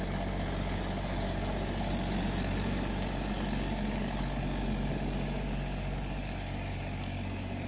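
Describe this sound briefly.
John Deere 770 compact tractor's three-cylinder diesel engine running steadily.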